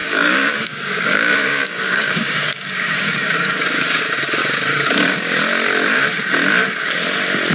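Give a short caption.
Husqvarna FX 350 four-stroke single-cylinder dirt bike engine being ridden off-road, its pitch rising and falling again and again with the throttle. Sharp knocks and clatter sound over it throughout.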